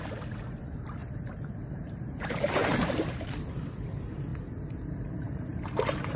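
A hooked fish splashing and thrashing at the water's surface as it is played in on a pole rod: a big splash about two seconds in, with smaller splashes near the start and near the end, over a steady low background noise.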